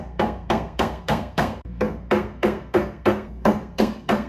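A hammer strikes the end of a Phillips screwdriver seated in a stuck vent-window screw on a 1985 Chevy C10 door, to shock the screw loose. There are about fourteen even blows at roughly three a second, each ringing briefly.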